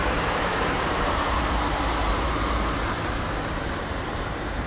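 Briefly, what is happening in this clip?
Steady city road traffic with a low rumble as cars pass along the riverside road.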